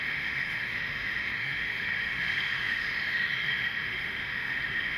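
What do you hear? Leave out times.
Model train running on the layout's track: a steady whirring hiss of the locomotive motors and the wheels rolling on the rails.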